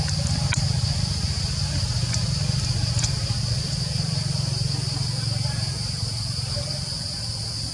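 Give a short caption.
Forest insects keep up a steady high-pitched drone, with a low rumble underneath.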